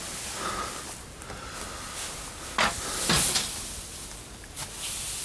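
Two sharp knocks about half a second apart, the second with a lower, duller tail, over faint steady background noise.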